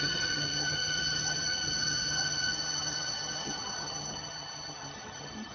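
Hankyu electric commuter train braking to a stop at the platform, with a steady high-pitched squeal that fades out about halfway through as the train comes to rest, over a low rumble that dies away.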